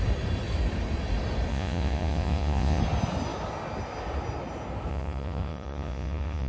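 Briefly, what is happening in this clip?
Freight train's tank cars and covered hoppers rolling past, steel wheels running on the rails.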